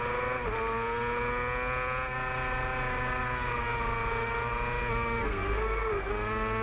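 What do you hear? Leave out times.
600cc race motorcycle engine at racing speed, heard onboard with heavy wind rush.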